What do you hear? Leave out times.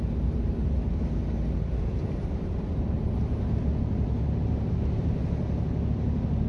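Mercedes-Benz Actros truck's diesel engine and tyre drone heard inside the cab while cruising on the motorway, a steady low rumble.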